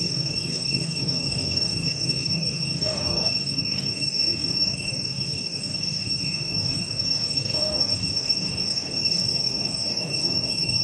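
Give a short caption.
Insects droning: one steady, unbroken high-pitched whine.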